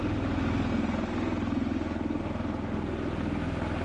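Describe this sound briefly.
MV-22 Osprey tiltrotor hovering in helicopter mode, its two large rotors and turbine engines running steadily and loudly with a deep, even rotor sound.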